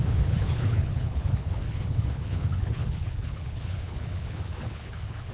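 A low rumbling noise with a faint hiss above it, slowly fading out.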